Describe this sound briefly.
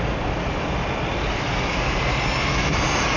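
Chevrolet Astro minivan's engine running hard as the van drifts on snow.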